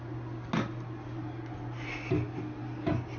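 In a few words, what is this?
knocks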